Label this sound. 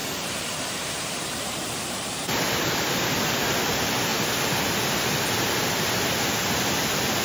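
waterfall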